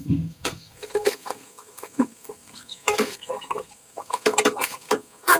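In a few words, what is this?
sewing machine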